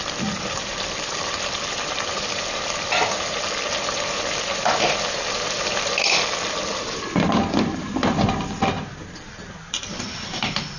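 Potato and cauliflower sizzling in masala in an aluminium pressure cooker, with a few sharp knocks of a wooden spoon on the pot. About seven seconds in come a run of metallic clunks and scrapes as the pressure cooker lid is fitted and closed, and after that the sizzling is quieter.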